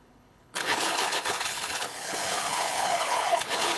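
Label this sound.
engine starter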